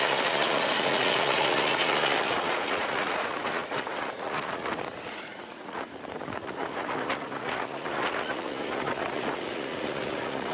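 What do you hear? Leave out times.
Robinson R44 helicopter running on the pad with its rotor turning.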